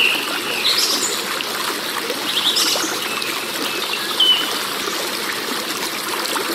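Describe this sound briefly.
A stream running steadily, with small birds chirping now and then.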